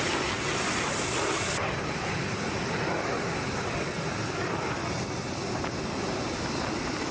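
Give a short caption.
Jet noise from an F-22 Raptor's two afterburning turbofan engines as the fighter climbs out and passes overhead.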